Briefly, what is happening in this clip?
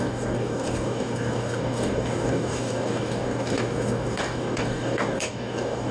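Metal spoon stirring thick, moist chicken dressing in an enamel bowl.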